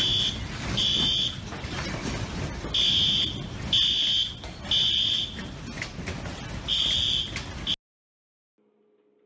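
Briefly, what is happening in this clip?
Smoke alarm sounding the temporal-three pattern.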